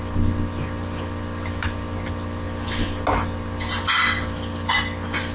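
Hands handling and bending small craft parts: scattered clicks, taps and brief rustles, with one sharp click about three and a half seconds in, over a steady low hum.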